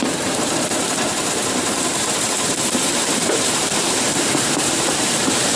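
Pancake batter sizzling faintly as it is poured into a hot nonstick frying pan with a trace of vegetable oil, a steady soft hiss with a few small ticks.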